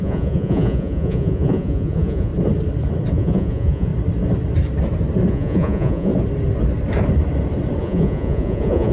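JR 651-series electric train's wheels clacking over rail joints, heard from inside the passenger car over a steady low running rumble. The clacks repeat roughly once a second.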